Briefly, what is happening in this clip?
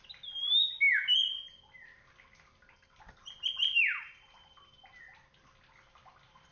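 Common iora (sirtu, cipoh) singing.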